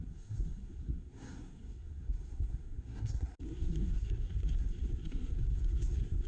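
Uneven low rumble of wind buffeting the microphone as a mountain bike rolls along, with one sharp click about three seconds in.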